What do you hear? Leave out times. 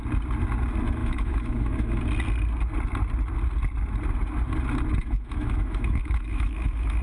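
Mountain bike riding along a dirt singletrack: a steady, loud rumble of wind on the action camera's microphone and tyres on dirt, with scattered clicks and rattles from the bike over bumps.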